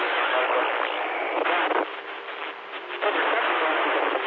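CB-style radio receiver hissing with static on an open channel, thin-sounding as through the radio's speaker. The noise dips for about a second past the middle, leaving a faint steady tone, then comes back.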